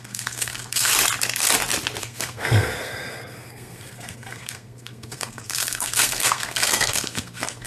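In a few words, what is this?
card pack wrapper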